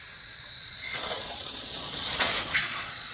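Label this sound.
pneumatic cylinder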